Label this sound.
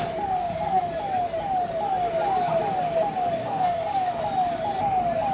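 siren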